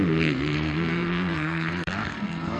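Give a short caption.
Motocross bikes racing, their engines revving up and down repeatedly as the riders shift and throttle over the track's jumps.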